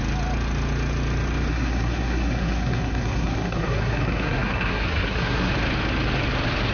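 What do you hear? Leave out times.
Kart engine running right at the microphone as the kart pulls away and laps. Its note and level shift several times as the driver accelerates and lifts off.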